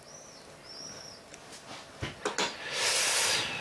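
A quiet pause with faint, high, repeated chirps in the first second. Then a few mouth clicks and a breath drawn in close to a microphone, about three seconds in, loudest near the end.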